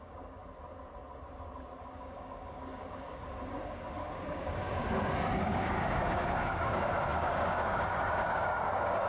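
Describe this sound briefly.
Freight train approaching and passing close by.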